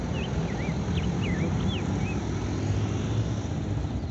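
Steady road noise as a Mitsubishi Fuso fuel tanker truck drives past on a street.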